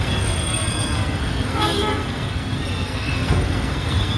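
Traffic in a jam of cars, auto-rickshaws and trucks: a steady low engine rumble with a few short horn toots, the clearest about two seconds in.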